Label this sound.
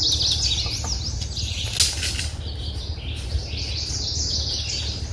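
birds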